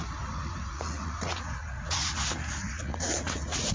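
Rustling and scraping with a few sharp clicks over a steady low electrical hum, with a louder knock near the end.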